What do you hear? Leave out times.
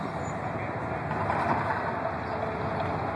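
Steady roaring rumble of the Mirage volcano attraction in eruption, mixed with street noise.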